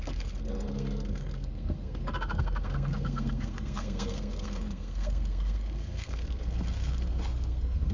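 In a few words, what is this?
paper wrapper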